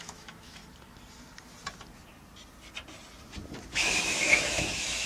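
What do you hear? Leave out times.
Metal bolt latch on a wooden chicken coop door being worked by hand: a run of sharp metallic clicks and knocks.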